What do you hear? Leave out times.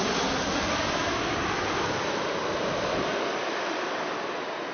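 KLM Embraer E190 jet airliner on final approach passing low overhead with its twin turbofans at approach power.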